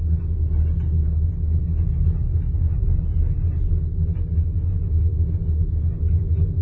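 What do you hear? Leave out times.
Steady loud low rumble inside a moving gondola cabin, with a faint steady hum above it.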